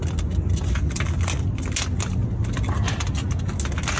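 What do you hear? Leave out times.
A squirrel cracking and chewing in-shell peanuts: irregular crisp cracks and crunches, a few of them sharp and loud, over a low steady rumble in the background.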